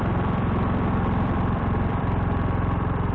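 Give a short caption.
John Deere 140 H3 garden tractor's engine running steadily.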